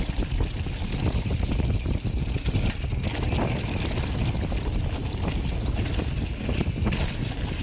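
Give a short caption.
Wind buffeting the camera microphone as a mountain bike rolls downhill on a rough dirt trail. The tyres crunch over gravel and the bike rattles and knocks over bumps.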